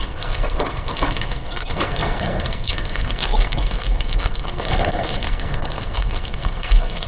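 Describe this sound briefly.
A Panini Chronicles baseball card pack's wrapper being torn open and crinkled by hand.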